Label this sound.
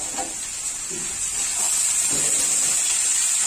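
frying food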